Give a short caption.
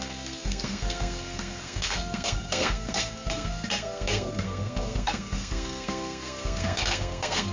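Ginger and garlic sizzling in hot oil in a metal wok, stirred with a metal spatula that scrapes and clicks against the pan again and again.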